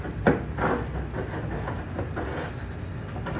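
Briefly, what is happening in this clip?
Scattered clicks and light knocks of hands and tools on parts in the engine bay of a wrecked Dodge Charger being taken apart.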